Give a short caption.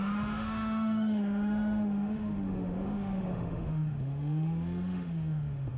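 Nissan 240SX's turbocharged SR20DET four-cylinder heard from inside the cabin while drifting.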